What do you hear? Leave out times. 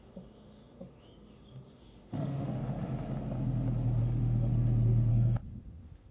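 Birds chirping.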